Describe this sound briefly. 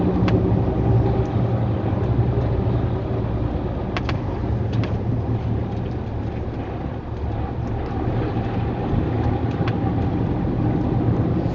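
Lorry engine and cab noise heard from inside the cab at low speed: a steady low drone whose pitch and loudness rise and ease as the engine works along a winding road.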